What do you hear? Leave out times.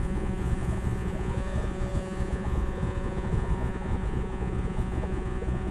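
Steady engine and road noise inside the cab of a 2003 Pierce Dash fire truck under way.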